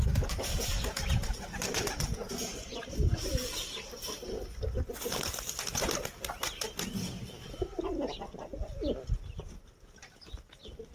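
Pigeons flapping their wings in a run of sharp claps, with a few low coos in the second half.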